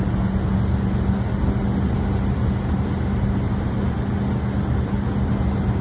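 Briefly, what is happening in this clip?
Wake boat's engine running steadily under way, a constant low hum over the rushing, churning water of the wake behind the stern.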